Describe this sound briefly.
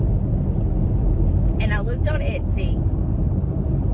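A woman talking over the steady road and engine noise of a moving car, heard from inside the cabin.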